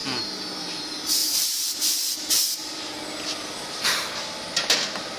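Double-spindle CNC router running in the workshop: a steady hum with a held tone, broken by four short bursts of hiss, the longest about a second in.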